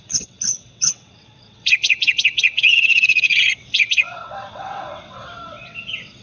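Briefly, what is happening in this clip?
Orange-headed thrush singing.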